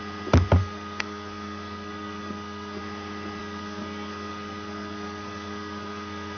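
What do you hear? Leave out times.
Steady electrical mains hum with several constant tones.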